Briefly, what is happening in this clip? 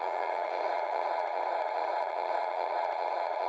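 Tamiya Scania R620 RC truck's sound unit playing a simulated diesel engine running steadily through its small speaker.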